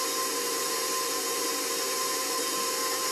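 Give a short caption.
Steady hiss with a faint, even hum of a few held tones, unchanging throughout, with no distinct knocks or clatter.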